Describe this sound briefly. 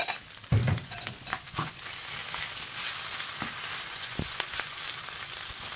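Prawn fried rice sizzling in a hot non-stick pan while a metal spoon stirs and turns it, with irregular scrapes and taps of the spoon against the pan.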